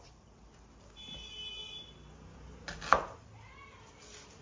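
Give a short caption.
Kitchen knife slicing onions on a cutting board: a few sharp, unevenly spaced chopping strikes.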